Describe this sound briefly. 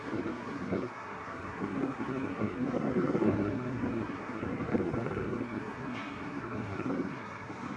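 Vehicle engines running on a dock, a steady hum with fixed tones.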